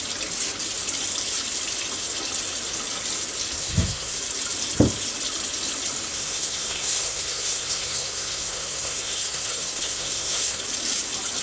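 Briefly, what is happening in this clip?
Kitchen faucet running steadily into a stainless steel sink as ears of corn are scrubbed with a brush under the stream.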